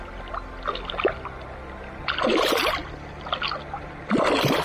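A hooked fish thrashing and splashing at the surface of the stream beside a landing net: two splashes about two seconds apart, the second the louder, with small water slaps and drips before them.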